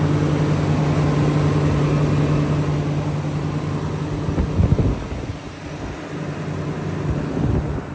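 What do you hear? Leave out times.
Komatsu PC360-10 excavator's diesel engine running steadily, a low even hum.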